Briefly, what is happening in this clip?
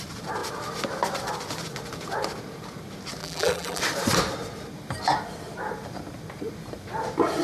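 Kitchen handling sounds.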